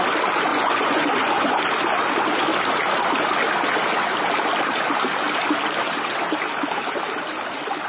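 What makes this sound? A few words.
water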